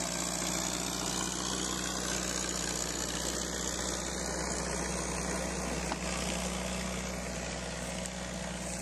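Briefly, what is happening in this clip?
Caterpillar 518 log skidder's diesel engine running steadily at a low, even pitch.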